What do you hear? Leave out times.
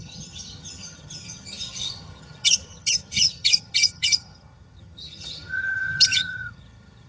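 Fischer's lovebird giving its long 'ngekek' chatter.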